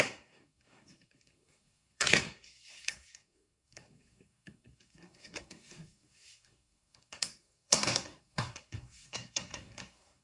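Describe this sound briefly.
Plastic snap clips of a Lenovo G50 laptop's screen bezel clicking loose as the bezel is pried off by hand.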